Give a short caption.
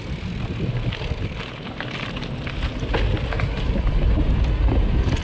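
Mountain bike riding along a dirt trail, heard from the handlebars.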